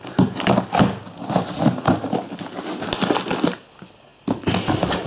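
Pocket knife slitting packing tape on a cardboard box, with scraping and rustling of the cardboard flaps, then crinkling of the newspaper packing from about four seconds in.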